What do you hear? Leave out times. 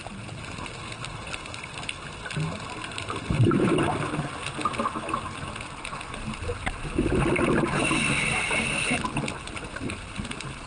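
Scuba diver breathing through a regulator underwater.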